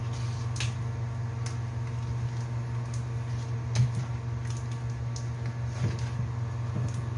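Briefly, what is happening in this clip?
A steady low motor hum with a row of fainter overtones runs throughout. Over it come scattered small clicks and crinkles of a plastic sausage pack being opened and handled.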